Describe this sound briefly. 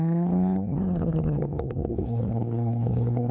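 1990 BMW 325is straight-six (M20) running through a very loud custom exhaust with no catalytic converter while the car is driven.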